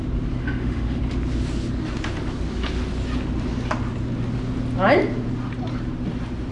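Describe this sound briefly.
A steady low hum of machinery with scattered small clicks and knocks.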